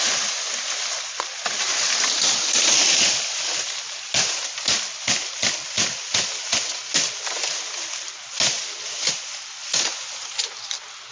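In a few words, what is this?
knocking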